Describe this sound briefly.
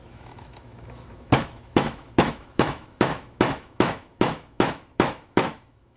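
Ball peen hammer tapping small nails into a wooden beehive frame.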